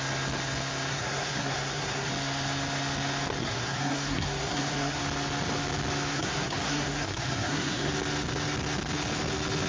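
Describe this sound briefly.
Yamaha FZ150i's single-cylinder engine pulling hard at high revs, about 7,500 to 9,500 rpm, its pitch rising slowly and steadily as the motorcycle accelerates from about 100 to 128 km/h. A steady rush of wind noise runs underneath.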